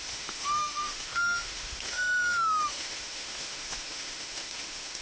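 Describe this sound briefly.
Light rain falling steadily, a soft hiss with scattered drip ticks.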